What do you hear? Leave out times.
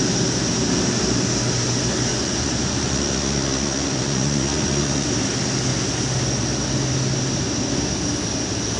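Airbus A350-900's Rolls-Royce Trent XWB jet engines at taxi power: a steady jet hum with a thin high whine.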